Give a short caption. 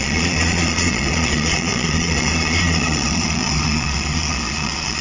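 Freight train of open high-sided wagons passing close by.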